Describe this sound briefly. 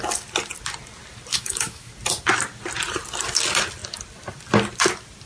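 A big mass of mixed slime squished and kneaded by hand in a bowl, making wet clicking and popping squelches.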